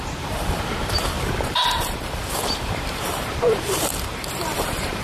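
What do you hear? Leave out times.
Short, nasal animal calls.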